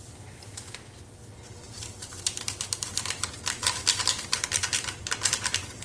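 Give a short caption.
Rapid light clicking and crinkling of a packet of active dry yeast being shaken out over a glass measuring cup of warm water.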